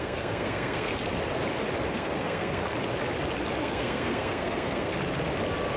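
Shallow glacier river rushing steadily over stones.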